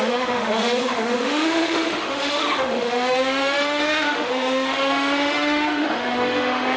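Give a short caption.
Audi 200 quattro race car's turbocharged five-cylinder engine running hard on track, its note climbing slowly in pitch with a few short dips as the car pulls away.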